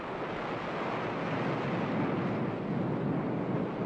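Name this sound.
rushing noise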